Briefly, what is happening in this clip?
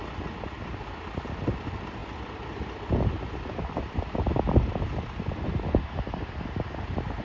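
Wind buffeting the microphone outdoors.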